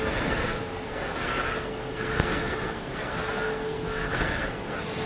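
High-pressure jet-wash lance spraying water onto a motorcycle: a steady hiss of spray that swells and fades about once a second, over a steady hum.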